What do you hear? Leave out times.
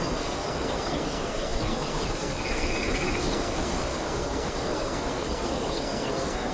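Open-field outdoor ambience.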